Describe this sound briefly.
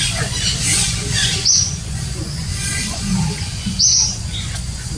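A bird chirping.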